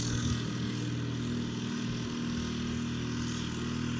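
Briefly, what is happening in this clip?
Vibrating plate compactor's small petrol engine running steadily as the plate is pushed over loose gravel, compacting it.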